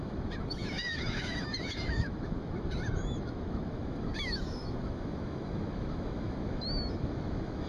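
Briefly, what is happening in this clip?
A flock of laughing gulls calling as they hover and squabble over thrown food.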